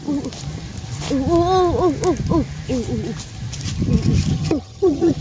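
A voice making short wordless calls that rise and fall in pitch, in quick runs, with faint clicks in between.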